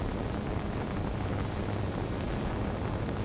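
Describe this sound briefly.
3DR Solo quadcopter's motors and propellers running with a steady whine and rush, heard from the drone itself as it descends to land.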